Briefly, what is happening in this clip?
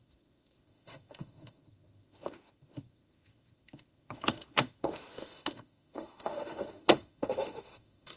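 Metal keychains jingling and clinking as they are handled and set down, in irregular bursts with scattered clicks.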